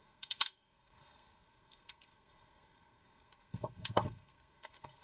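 Locking pliers clicking and clattering on a small metal oil pressure sensor housing as they are tightened and clamped. A quick pair of sharp clicks comes about half a second in, and a louder clatter with a dull knock around three and a half seconds in, followed by a few light ticks.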